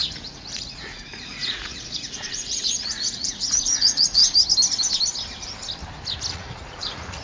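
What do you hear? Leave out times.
Small birds chirping and calling outdoors in short, high notes.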